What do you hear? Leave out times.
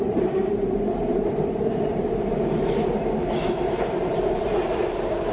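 SEPTA Market-Frankford Line AdTranz M4 subway-elevated train running, with a steady rumble of wheels on rail.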